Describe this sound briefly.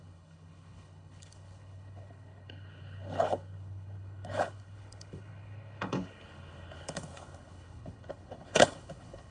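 A trading-card pack wrapper being torn open and crinkled by hand, in scattered sharp crackles and rips.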